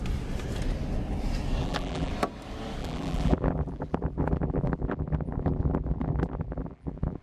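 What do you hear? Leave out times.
Car cabin noise while driving: steady low engine, road and wind rumble.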